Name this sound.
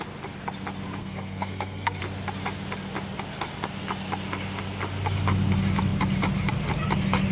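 horse hooves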